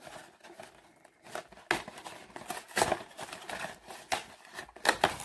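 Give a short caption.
A cardboard shipping box being opened and its packing handled.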